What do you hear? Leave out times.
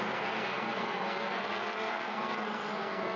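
Compact tuner race cars' engines running hard at racing speed, several overlapping engine notes gliding slightly up and down in pitch.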